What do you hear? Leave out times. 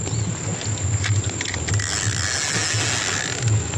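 Insects trilling steadily at one high pitch.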